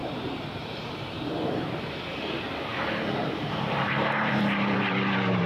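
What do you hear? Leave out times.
Twin jet engines of an F/A-18 fighter climbing away after takeoff, the pitch falling steeply as it passes. A quieter, steadier aircraft engine drone follows.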